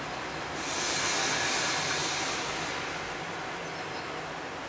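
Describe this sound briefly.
Two quick, small plastic clicks as Pyssla fuse beads are set onto a plastic pegboard.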